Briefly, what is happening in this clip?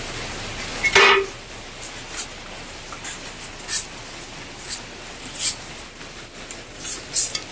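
Rain dripping, with single drops ticking sharply at irregular intervals over a faint hiss.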